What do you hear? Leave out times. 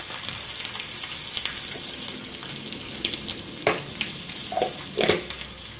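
Hot oil sizzling steadily in a small steel tempering pan as chopped shallots, mustard seeds and dried red chillies fry for a sambar tempering, with scattered sharp clicks.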